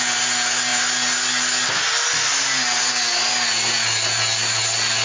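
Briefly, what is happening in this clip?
A 4-inch angle grinder with a flap wheel running and grinding a steel flat bar to bright metal.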